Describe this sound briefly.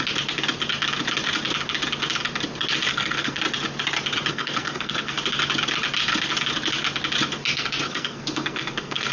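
Continuous fast typing on a HyperX Alloy Origins Core tenkeyless mechanical keyboard with HyperX Red linear switches: a dense, unbroken stream of keystroke clacks over a steady low hum.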